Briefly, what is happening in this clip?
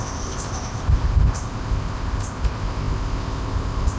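Outdoor ambience: a steady low rumble.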